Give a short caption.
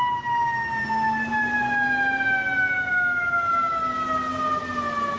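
Emergency vehicle siren wailing.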